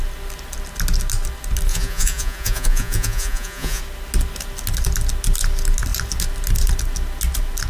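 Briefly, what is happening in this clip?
Typing on a computer keyboard: a run of irregular keystroke clicks as a long command is entered.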